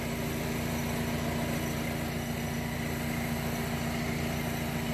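An engine idling steadily, with a fast, even low beat.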